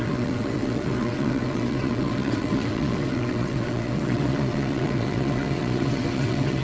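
Steady hum of a reef aquarium's pumps, with water bubbling and running through the tank.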